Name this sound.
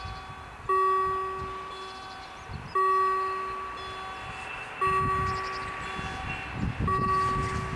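crossing bell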